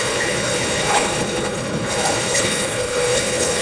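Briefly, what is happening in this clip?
Meat bandsaw running with a steady hum while its blade cuts in several passes through the rock-hard bones of a 42-day dry-aged beef rib section, each pass a harsh high-pitched rasp.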